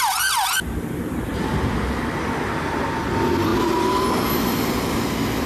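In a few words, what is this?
ambulance siren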